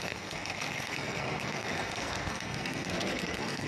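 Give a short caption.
Electric arc welding on the steel shell of a refrigerator compressor, a steady hiss with a dense crackle of fine clicks, as the shell is welded shut after repair.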